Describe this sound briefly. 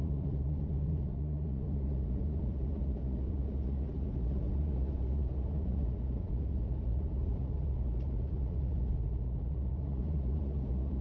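Plymouth Scamp cruising at steady highway speed, heard from inside the cabin: a loud, even drone of engine and road noise with a steady low hum.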